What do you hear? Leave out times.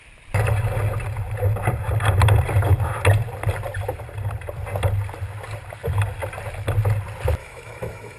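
Wind buffeting an action camera's microphone and water rushing and slapping against the hull of a heeled sailing keelboat under way, with scattered sharp knocks.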